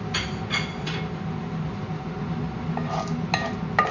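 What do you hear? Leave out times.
Whole cumin and coriander seeds and dried spices dropped into oil in a nonstick frying pan with a few light clicks.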